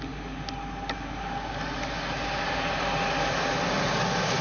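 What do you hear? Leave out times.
A London Midland Class 350 Desiro electric multiple unit running into the station and along the platform: its wheels rumble on the rails and its motors hum, growing louder as it draws close and staying loud as the cab passes.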